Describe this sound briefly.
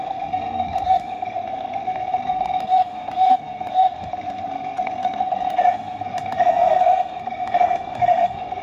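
Small electric gear motors and plastic gears of a toy remote-control excavator whining at a steady pitch as the boom and bucket move, with a few sharp clicks.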